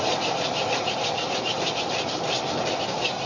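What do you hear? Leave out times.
A metal ladle scrapes and clanks rapidly against a steel wok as fried rice is stir-fried and tossed, over the steady roar of a gas wok burner.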